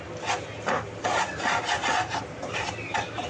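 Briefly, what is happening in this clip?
Slotted wooden spatula stirring and scraping besan as it roasts in ghee in a pan: irregular rasping scrapes and light taps against the base of the pan. This is the slow roasting that takes the rawness out of the gram flour before it browns.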